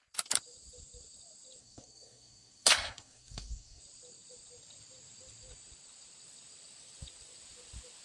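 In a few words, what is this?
rifle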